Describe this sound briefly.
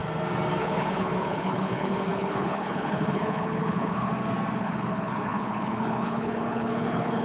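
John Deere 7260R tractor's six-cylinder diesel running steadily under load while pulling a seven-furrow on-land plough.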